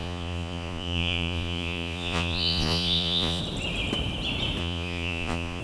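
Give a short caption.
Birds chirping in many short, high calls that sweep upward, over quiet outdoor ambience.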